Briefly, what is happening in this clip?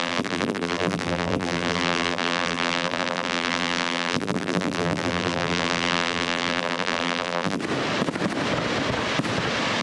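Aerial fireworks display: a continuous, loud barrage of shell bursts and dense crackling.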